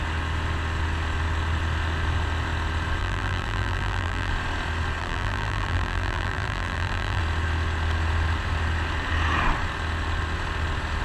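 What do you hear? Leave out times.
Honda Super Cub C125's single-cylinder four-stroke engine running steadily while riding at road speed.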